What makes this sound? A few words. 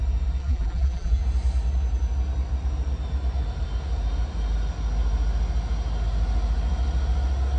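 diesel locomotive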